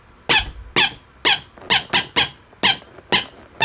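A squeaky toy squeaked in a quick steady beat, about two squeaks a second, nine in all.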